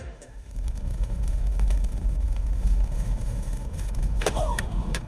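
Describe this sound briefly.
Steady low rumble of a car driving on a snow-covered road, picked up by a dashcam inside the car.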